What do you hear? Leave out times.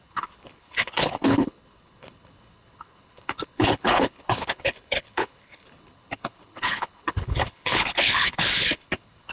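Cardboard boxes and packaging being handled: irregular scrapes, rustles and light taps as small card boxes slide out of a kit box and are set down.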